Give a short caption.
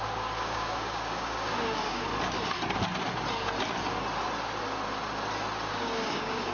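Bobcat skid-steer loader's diesel engine running steadily under load as the bucket pushes against a tree root ball. A whine rises and falls a couple of times as the machine works.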